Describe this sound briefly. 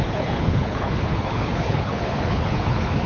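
Sea surf washing on the beach together with wind buffeting the microphone: a steady rushing noise, heaviest in the low end, that grows slowly louder.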